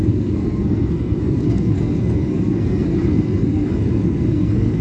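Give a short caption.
Boeing 737-800 cabin noise in flight: the steady, dense low rumble of its CFM56 engines and the airflow past the fuselage, with a faint high whine.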